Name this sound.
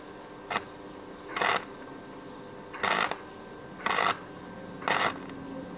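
MIG welder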